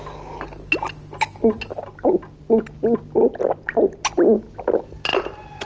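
Exaggerated gulping as someone drinks with head tipped back, a rapid even run of swallows at about three a second. Near the end a loud hissing rush with a whistle tone cuts in.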